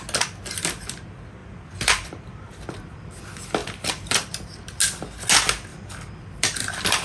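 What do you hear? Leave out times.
Small tools and objects being handled: irregular clicks, knocks and short clatters in several clusters.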